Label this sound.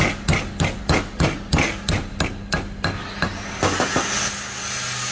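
hammer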